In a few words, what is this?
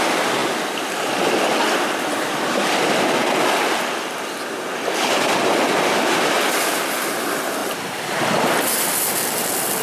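ambient noise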